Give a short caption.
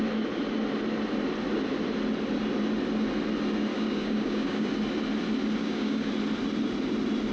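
Jet engines of a large aircraft running steadily.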